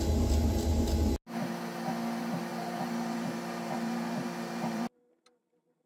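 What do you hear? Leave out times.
Laser cutter running while it cuts a stencil, a steady mechanical noise with steady tones whose character changes abruptly several times.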